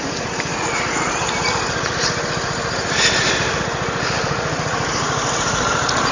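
Electric kick scooter rolling along a city street: a steady rumble of its small wheels on the asphalt, with wind fluttering on the microphone.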